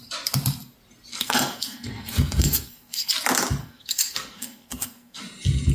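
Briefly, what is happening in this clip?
Irregular small metal clicks and taps as an Allen key turns screws out of a height gauge's scriber-holder assembly and the metal parts are handled and separated. A faint steady hum runs underneath.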